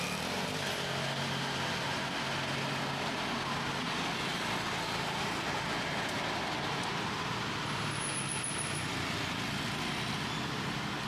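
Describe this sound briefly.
Road traffic passing.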